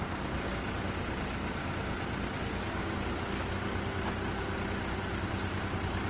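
A road vehicle's engine idling steadily at close range, a constant low hum with no change in speed.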